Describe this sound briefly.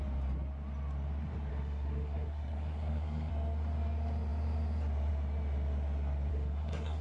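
Gehl CTL 60 compact track loader's diesel engine running steadily under load while it pushes and carries a tree root ball.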